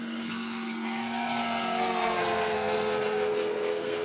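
Radio-controlled scale Hawker Sea Fury model flying past, its engine and propeller growing louder and then sliding down in pitch as it goes by.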